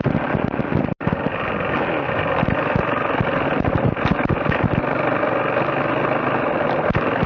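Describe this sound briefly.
Off-road trail motorcycle engine running along a rough dirt track in uneven bursts of throttle, with many sharp pops and knocks.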